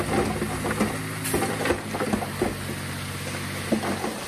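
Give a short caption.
Komatsu D31A bulldozer's diesel engine running, with repeated clanks and knocks of machinery throughout.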